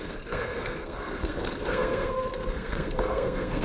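Mountain bike rolling fast down a dirt singletrack: tyre noise on the dirt, short knocks and rattles over bumps, and wind on the microphone. A faint steady whine comes in about halfway.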